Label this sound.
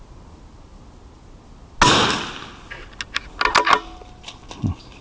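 rifle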